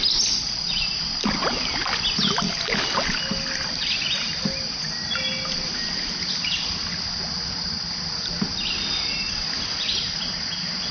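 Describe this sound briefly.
Outdoor ambience on a kayak on a small creek.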